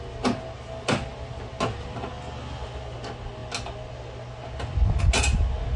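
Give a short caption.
Screwdriver working the screws out of an espresso machine's sheet-metal back panel.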